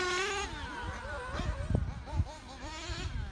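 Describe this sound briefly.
Mugen MGT7 1/8-scale GT radio-controlled car's R&B 7T nitro engine revving as the car laps the track.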